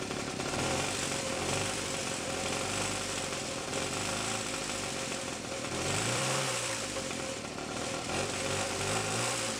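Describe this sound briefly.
Single-cylinder engine of a 1942 aircraft auxiliary power unit, fitted to a motorized bicycle, running steadily.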